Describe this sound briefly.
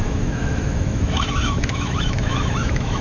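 Steady low rumble of wind and water on the kayak-mounted camera.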